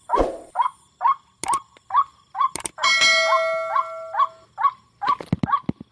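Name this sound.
waterhen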